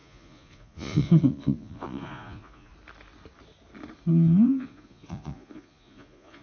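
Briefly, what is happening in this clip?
A man chewing a mouthful of pizza, with small clicking mouth sounds.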